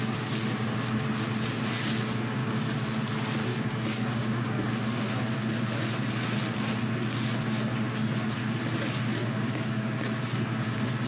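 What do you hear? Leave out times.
Foil deco mesh rustling and crinkling softly and unevenly as hands press and tuck the layers into a wreath, over a steady low hum.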